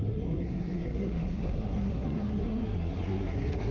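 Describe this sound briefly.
Motorcycle engine under way.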